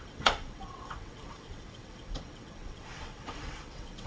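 SharkBite push-to-connect fitting being worked off PEX pipe by hand: one sharp click about half a second in, then a few fainter clicks and taps.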